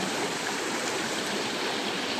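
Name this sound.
stream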